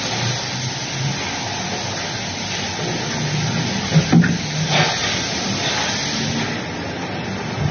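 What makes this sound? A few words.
workshop ambience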